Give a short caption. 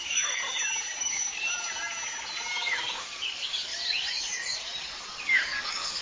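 A chorus of several birds chirping and whistling at once: many overlapping short calls and quick rising and falling notes.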